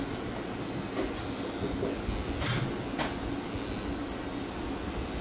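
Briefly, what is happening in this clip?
A steady mechanical hum, like a small motor running, with a few sharp clicks.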